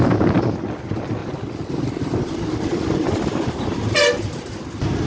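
Engine and road rumble of a moving city bus, heard from a seat by an open window, with one short vehicle horn toot about three and a half seconds in.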